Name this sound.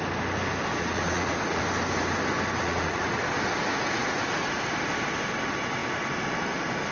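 engine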